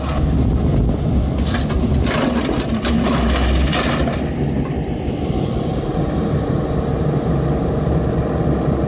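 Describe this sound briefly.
Hyundai 210 crawler excavator's diesel engine running steadily while it works, with bursts of clatter from earth and stones.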